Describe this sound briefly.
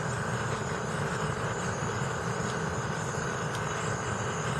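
Long-wand propane torch burning steadily into a small furnace, a constant rushing noise with no breaks, as it heats a can crucible of zinc to melting.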